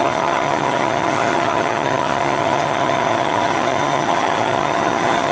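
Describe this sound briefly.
CPP film extrusion line running: a steady machine drone with several constant whining tones, unchanging throughout.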